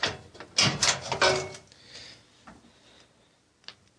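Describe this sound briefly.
Clattering and clicking of a gutted microwave oven's sheet-metal chassis and parts being handled as a wire is pulled out, in quick irregular knocks.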